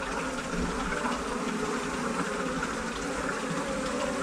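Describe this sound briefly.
Honeybees buzzing steadily around an open hive as a frame of bees is lifted out.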